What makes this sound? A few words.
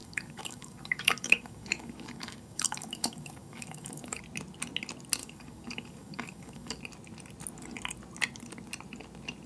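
chewing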